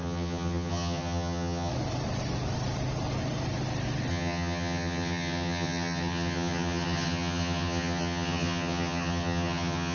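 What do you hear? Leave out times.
Motor vehicle on the move: a steady engine drone with tyre and wind noise.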